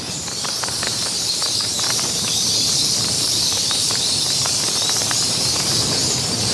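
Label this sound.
bats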